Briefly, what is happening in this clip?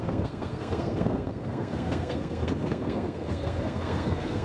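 Puffing Billy narrow-gauge train running along the line, heard from aboard a carriage: a steady, loud rumble of wheels on rails with scattered clicks.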